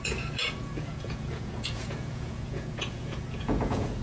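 Close-miked eating: chewing a bite of steak, with a few sharp clicks of a metal fork against a ceramic plate and of the mouth, the loudest about half a second in.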